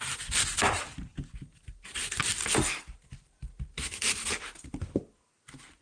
Cutting Apple
apple, cutting, gala